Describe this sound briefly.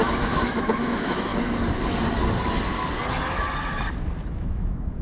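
Electric RC jet boat on a 6S battery running across the water, its motor and jet pump whining steadily.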